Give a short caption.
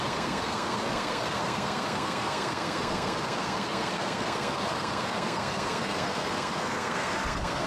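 Mountain stream running over rocks and small cascades: a steady, even rushing of water.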